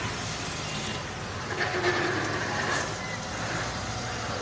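A motor vehicle engine running steadily nearby, a continuous low rumble.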